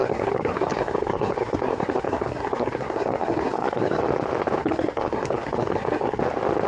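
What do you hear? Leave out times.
Steady rain falling, a dense patter of drops.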